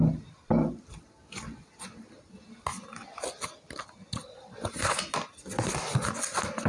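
A deck of oracle cards being handled, with scattered small clicks, then a quick run of crisp card clicks about five seconds in.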